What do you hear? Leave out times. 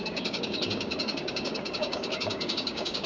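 Small live-steam garden-railway locomotive on 32 mm gauge track, running past at close range with a rapid, even beat from its exhaust and a rumble of wheels on the rails as its coaches and wagons follow.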